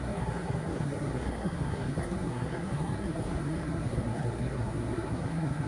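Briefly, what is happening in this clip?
Steady road and engine noise inside the cabin of a 2004 Ford Everest automatic with a turbo-intercooled diesel, cruising at about 80 km/h on a concrete highway: a low drone and tyre rumble with a faint steady hum over it.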